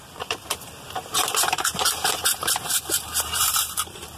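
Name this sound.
snack bag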